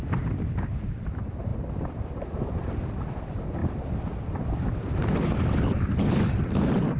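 Wind buffeting the microphone of a camera riding on a moving bicycle, a dense low rumble mixed with many small knocks and rattles from the rough road. It gets louder about two-thirds of the way through.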